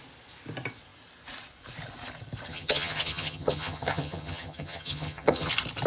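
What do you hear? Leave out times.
A spoon scraping and knocking against a cooking pot as ginger-garlic paste is stirred into frying onions, with a sizzle beneath.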